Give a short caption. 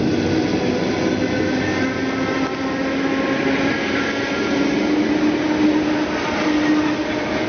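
ED4M electric multiple unit departing and running past close by: wheels on the rails and a whine from the traction motors in several tones that rise slightly in pitch.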